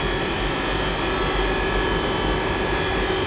Hotel Parc Belle-Vue, Luxemburg - aircon
various sonic pattern of an aircon, above the hotel garage
(Olympus LS5, Primo EM172)
Luxemburg City, Luxembourg, 5 July